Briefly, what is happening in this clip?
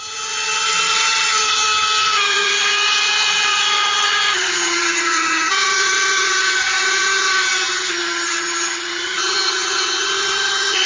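Small high-speed rotary tool fitted with wire-brush and buffing wheels, scrubbing rust off small steel parts.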